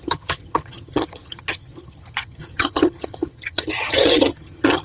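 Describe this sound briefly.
Close-up eating sounds: wet chewing and mouth clicks of meatball bakso in chilli sambal broth, with several louder slurps of thin noodles.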